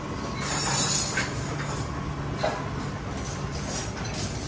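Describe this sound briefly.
Steady room tone of a busy indoor space: a low ventilation-like hum and background noise, with a few faint clinks and knocks scattered through.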